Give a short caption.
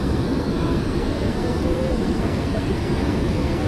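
Steady roar of turbulent river water rushing out below a barrage's gates, churned white with foam by its speed.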